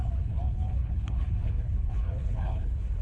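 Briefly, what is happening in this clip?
Steady low rumble of wind buffeting the microphone, with faint voices calling from the field at times and a few short, sharp clicks.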